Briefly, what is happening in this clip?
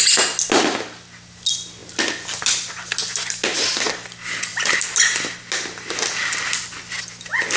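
Two small dogs play-fighting over a plush toy in a fabric dog bed.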